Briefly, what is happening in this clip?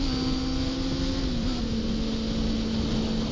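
Sport motorcycle engine running at a steady cruise, heard from the rider's position.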